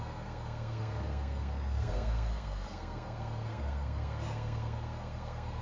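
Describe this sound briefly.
Acura Integra's four-cylinder engine running at low speed with the throttle eased on and off as the car creeps forward.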